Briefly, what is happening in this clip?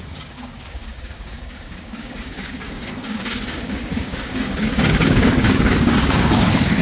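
LMS Stanier Black Five 4-6-0 steam locomotive 44871 and its train of coaches passing close by on the rails.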